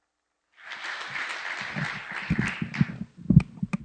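Audience applause that starts about a second in and dies away, followed by low thumps and a few sharp knocks of a lectern microphone being handled.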